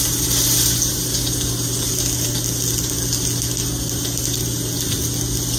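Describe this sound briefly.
Steady kitchen background noise: a low hum under an even hiss, with faint clicks and rattles of a plastic food container being handled.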